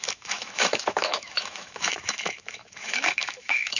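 Scraps of paper and plastic wrapper crinkling and rustling as a hand rummages through the loaded hopper of a toy garbage truck, with many small irregular crackles.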